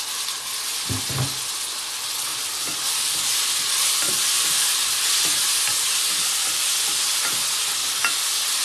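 Beef chunks, onions and freshly added diced tomatoes sizzling in a hot pot while being stirred with a wooden spoon, the spoon knocking and scraping against the pot; a dull thump a little over half a second in, and the sizzle grows louder about three and a half seconds in.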